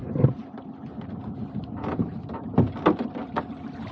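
A netted crab pot being hauled up out of the sea over the side of a small boat, water splashing and streaming off it, with several sharp knocks as the pot strikes the gunwale. A steady low hum runs underneath.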